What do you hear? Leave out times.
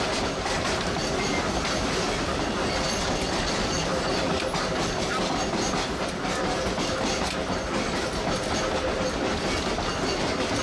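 Aboard a CRT/CTA 4000-series rapid-transit car under way: steady running noise of its wheels and old traction motors, with the clickety-clack of wheels over rail joints.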